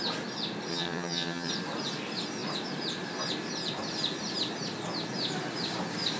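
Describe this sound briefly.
Chicken chicks peeping.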